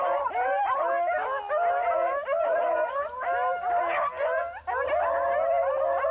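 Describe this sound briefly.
A pack of beagles baying together in full cry, several voices overlapping without let-up, as they run the scent trail of a freshly jumped rabbit.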